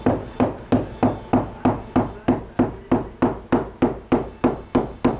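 Hammer striking in a steady run, about three blows a second, closing down a Curve-Ease flexible metal tack strip along the edge of an upholstered outside back.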